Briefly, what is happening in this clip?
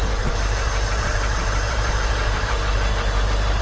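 AM General 6.5-litre V8 diesel in an M998 Humvee idling steadily.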